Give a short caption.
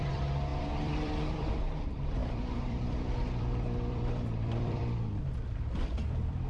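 Off-road 4x4's engine, heard from inside the cab, pulling the vehicle up a rutted dirt track.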